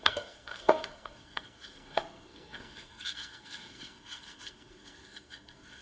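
Handling noise from a sewing machine foot control and its cord: the plastic plug and connector knock and click sharply a few times in the first couple of seconds, then give way to softer rubbing and rustling as the cord and the plastic pedal are turned over in the hands.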